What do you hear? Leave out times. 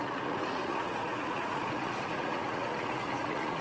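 A steady engine-like drone with a constant low hum, unchanging throughout.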